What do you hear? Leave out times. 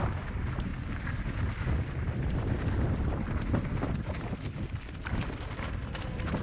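Mountain bike descending a loose, rocky trail: a steady rush of wind over the helmet camera's microphone, with tyres crunching over stones and frequent clatters and knocks as the bike hits rocks.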